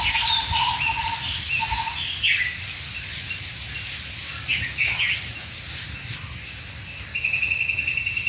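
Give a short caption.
Outdoor insect and bird ambience.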